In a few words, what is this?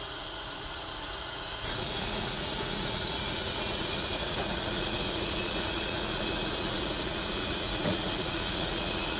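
frying onions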